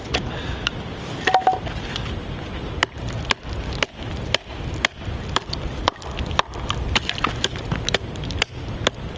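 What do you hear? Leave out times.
Buck 110 folding knife being batoned through a split log: a stick of wood repeatedly knocks on the back of the blade, driving it down through the grain.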